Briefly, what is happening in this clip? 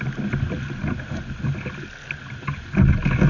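Choppy water slapping and knocking against a plastic sit-on-top fishing kayak's hull, in irregular thumps over a steady rush of water and wind.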